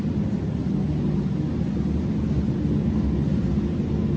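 A 120 kg industrial coffee roaster running mid-roast: a steady, unbroken low mechanical drone with a few steady hum tones in it.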